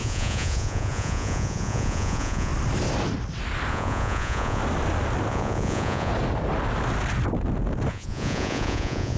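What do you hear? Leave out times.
Freefall wind rushing over the camera's microphone.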